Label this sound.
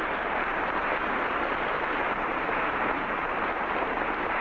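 applause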